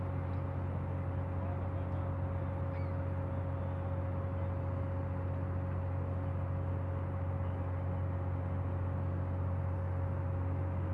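Steady low engine drone with a constant hum over it, from the fireboat William Lyon Mackenzie's engines running as it holds position on the water. A few faint bird chirps come through.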